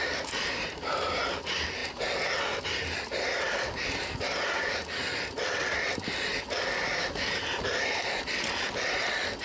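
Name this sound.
breathing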